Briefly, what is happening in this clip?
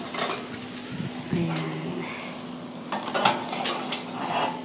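Meat skewers sizzling over a charcoal grill, with the metal skewers clinking and scraping on the grate as they are turned by hand.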